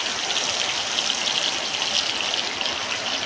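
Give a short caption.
Sliced onion and paste sizzling in hot oil in a steel kadhai.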